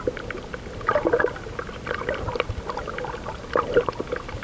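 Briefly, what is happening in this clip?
Muffled underwater noise picked up by a submerged camera.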